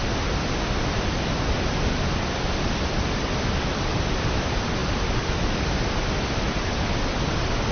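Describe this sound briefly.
Steady pink noise: an even, unchanging hiss with no events in it, used as a sleep-masking sound.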